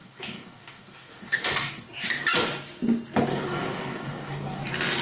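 Light metal knocks and clatter as a portable CNC plasma cutter's gantry carriage is slid onto its aluminium rack rail. About three seconds in, a steady low hum sets in.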